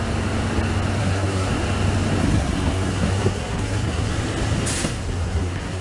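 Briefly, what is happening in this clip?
Sri Lanka Railways Class W3 diesel locomotive under way, heard from its cab doorway.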